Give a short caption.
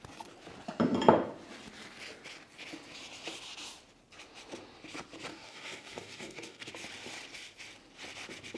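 Paper towel wiping Danish oil over the surface of a wooden ash box: a steady rubbing hiss, broken by half a dozen short knocks as the box and oil can are handled on the wooden bench.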